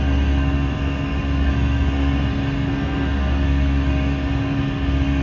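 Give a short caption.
Airbus A321's CFM56-5B turbofan engines heard inside the cabin from a seat over the wing, running steadily at climb power after takeoff. They make a buzzing drone of many steady tones.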